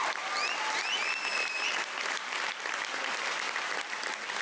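Theatre audience applauding, dense rapid clapping from many hands, with a few high gliding cheers over it in the first two seconds.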